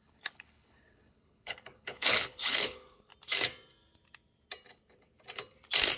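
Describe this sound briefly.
Electric impact wrench hammering in short bursts as it tightens a 12 mm bolt on a motorcycle's front sprocket cover.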